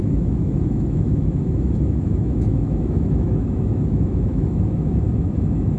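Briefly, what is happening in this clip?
Airbus A321-200 cabin noise while climbing out after takeoff: a steady, deep roar of the jet engines and rushing air, with a faint high-pitched tone held above it.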